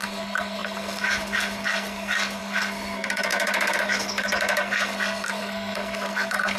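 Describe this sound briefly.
Metal clicks and clinks of a three-jaw lathe chuck being turned by hand and its jaws tightened on a short bar, over a steady low hum.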